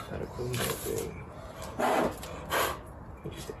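Two short, sharp puffs of breath, the first about two seconds in and a weaker one just after, over faint murmur.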